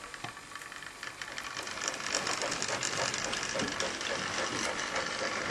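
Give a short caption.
Model train running along the layout track.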